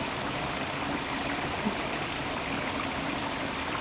Valea Morilor Park, Chișinău, Moldova - The streamflow from the valley of the mills.
The recording of one of the streamflow from the "Valley of the mills" park.
Recorded with a Zoom H6 (SSH-6 mic)